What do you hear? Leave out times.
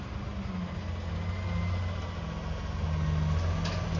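Front-loader garbage truck's engine running as the truck drives closer, a steady low hum with a faint whine that drifts in pitch.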